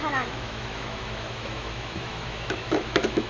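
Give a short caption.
Light clicks and knocks of hardware and a plastic grass chute guard being handled and fitted by hand to a riding mower's deck.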